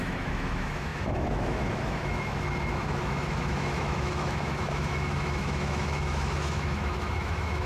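A steady low engine drone, with a faint high whine held through it; a brief louder noise comes about one and a half seconds in.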